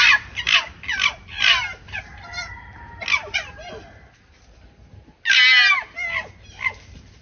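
Two foxes screaming at each other in a series of harsh, wavering calls. There is a pause of about a second past the middle, then one loud, longer scream and a few shorter ones. The calls are a screaming match between the pair.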